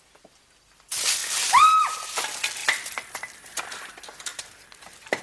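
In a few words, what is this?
fire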